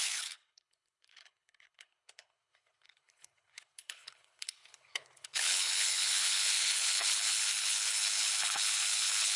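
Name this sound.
cordless ratchet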